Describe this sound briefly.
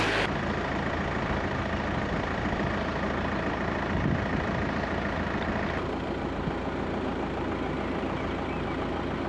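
A car's tyres swishing and splashing through shallow floodwater over a road.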